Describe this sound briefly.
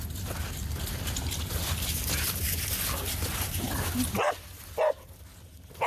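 Dog barking in short single barks at irregular intervals, about ten in all, with a low rumble between them.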